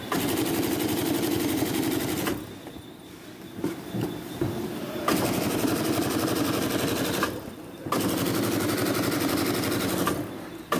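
Miruna G800 semi-automatic carton stitching machine running, driving wire stitches into corrugated box seams in a rapid rattling stream of about a dozen stitches a second. It stitches in four runs of about two seconds each, with short pauses between.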